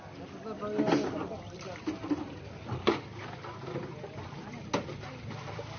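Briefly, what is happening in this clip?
Background voices of several people talking.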